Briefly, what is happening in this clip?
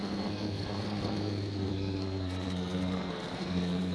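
The electric motors and propellers of an X550AIOP multirotor, heard from its onboard camera while it flies. The drone's pitch rises and falls with throttle, and a thin high motor whine sits on top.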